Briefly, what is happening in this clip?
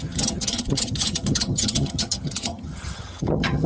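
Ratchet strap being cranked tight.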